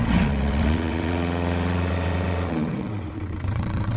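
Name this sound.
diesel engine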